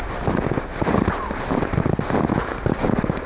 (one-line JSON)
{"title": "Isabellaland, Den Haag, Nederland - snowwalk The Hague", "date": "2010-12-17 14:38:00", "latitude": "52.10", "longitude": "4.37", "altitude": "1", "timezone": "Europe/Amsterdam"}